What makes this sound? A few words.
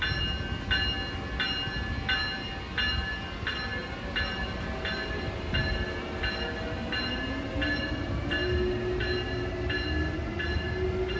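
locomotive bell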